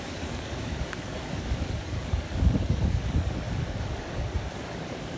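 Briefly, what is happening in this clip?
Hurricane-force wind and heavy rain in a hurricane's eyewall: a steady rush of noise.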